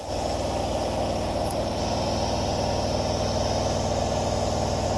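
A Nagoya subway Tsurumai Line train standing at the platform, its on-board equipment humming steadily with a fast low pulsing.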